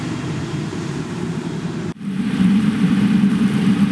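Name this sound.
tractor engine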